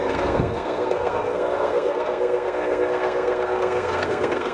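Maksindo MKS-180SS stainless noodle machine running steadily, its electric motor and rollers drawing a dough sheet through the cutter and turning out noodles, with a steady whine of several tones.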